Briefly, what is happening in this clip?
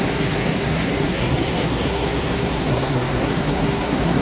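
Water pouring over a concrete weir and splashing into the pool below: a steady, unbroken rush of falling water.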